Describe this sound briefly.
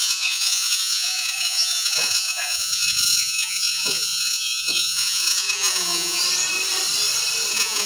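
Small caged songbirds chirping.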